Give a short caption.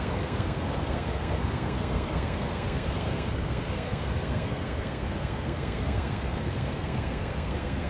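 Reedy River falls in flood: a loud, steady rush of swollen brown floodwater pouring over the rocks after Hurricane Helene's rains.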